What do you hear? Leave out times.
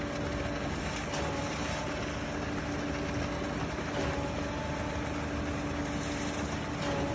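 Concrete pump truck running steadily while pumping concrete through its boom hose.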